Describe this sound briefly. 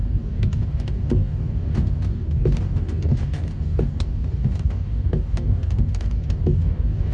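A car driving through heavy rain: a steady low road rumble with many irregular sharp taps of raindrops striking the car.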